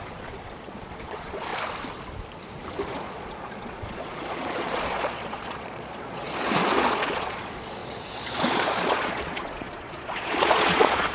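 Small waves washing onto a stony shore, swelling and fading every few seconds, with faint scattered clicks.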